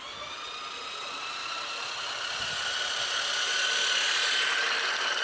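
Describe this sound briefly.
Playmobil 5258 radio-controlled freight train running on plastic track.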